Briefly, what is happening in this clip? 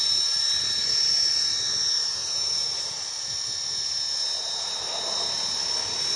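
Align T-Rex 450 electric RC helicopter flying, its brushless motor, gears and rotors giving a steady high-pitched whine.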